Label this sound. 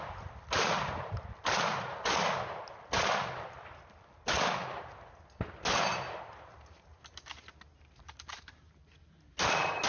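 gunshot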